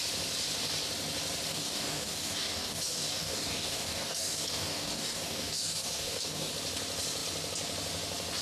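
An engine runs steadily at a construction site during concrete casting, with irregular sharp scrapes and clinks every second or so, the kind made by shovels and iron pans.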